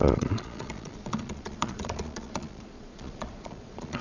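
Typing on a computer keyboard: a run of light key clicks at irregular spacing as a short line of text is typed.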